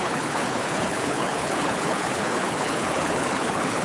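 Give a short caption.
Heavy rain falling on the sea surface: a loud, steady, even hiss with no break.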